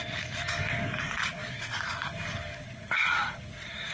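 A hand digging in soil and dry grass to free a wapato tuber: scattered crackling and scraping of stems and dirt, with a short louder rustle just after three seconds in.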